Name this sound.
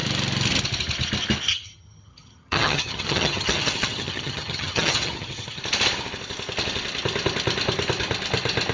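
small engine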